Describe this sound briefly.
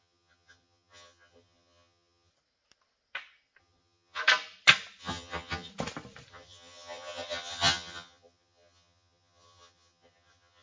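Dry plant material being handled and torn, crackling and rustling.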